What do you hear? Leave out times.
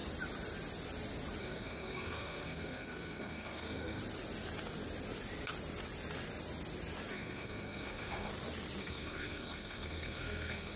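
Steady, high-pitched chorus of insects, unbroken throughout.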